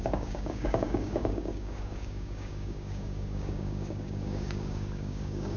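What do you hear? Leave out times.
Paintbrush scrubbing and blending oil paint on a canvas.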